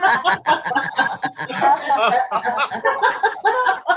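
Several people laughing together over a video call in short, rapid ha-ha bursts: deliberate laughter yoga laughter, the milkshake laughter exercise of miming a drink and then laughing.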